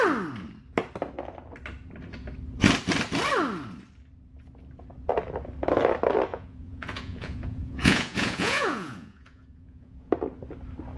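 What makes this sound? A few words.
impact wrench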